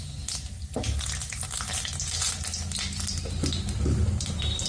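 Cumin seeds, a bay leaf and a dried red chilli sizzling in hot mustard oil, with frequent sharp crackles and pops as the cumin seeds spit out of the oil, over a low steady hum. This is the tempering (tadka) stage of frying whole spices.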